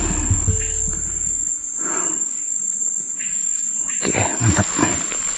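Insects chirring in one steady high tone, with scattered rustling and a few soft knocks from handling, busiest about four to five seconds in.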